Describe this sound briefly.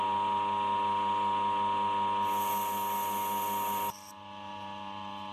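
Small metal lathe running at about 230 RPM while a form tool takes a 1 mm-deep radius cut into a tube bender die, a steady machine whine.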